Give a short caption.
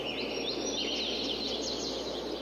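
Birds chirping in short repeated calls over a steady rushing background noise.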